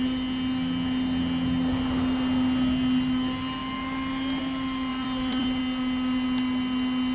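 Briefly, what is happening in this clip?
A machine running steadily in the background, a constant buzzing hum. A few faint clicks from hand work on the saw's small parts.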